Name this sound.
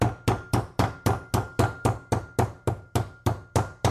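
meat mallet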